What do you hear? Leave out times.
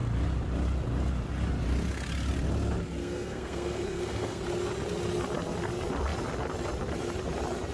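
Engine of a small off-road vehicle running steadily while riding.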